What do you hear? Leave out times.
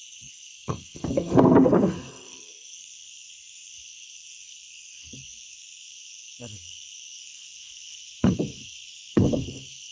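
Heavy wooden thuds and knocks from sawn ulin (ironwood) timber being handled and levered apart.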